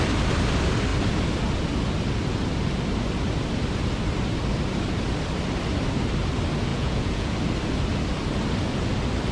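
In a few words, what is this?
waterfall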